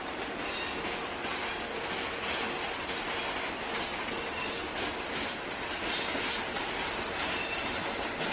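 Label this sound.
train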